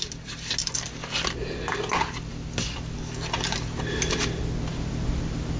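A scatter of light clicks and clinks, about ten in the first four and a half seconds, from small hard objects being handled, over a faint steady hum.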